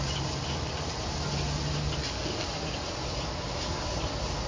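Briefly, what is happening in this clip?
Fried rice being stir-fried in a steel wok over a gas burner: a steady rushing noise of the flame and sizzling rice, with light clinks of the metal spatula against the wok.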